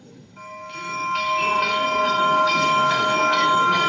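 Church bells ringing, several strikes over a sustained ring, starting about half a second in.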